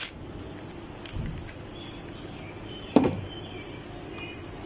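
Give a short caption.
Tool work on the radiator support bolts with a 10 mm socket.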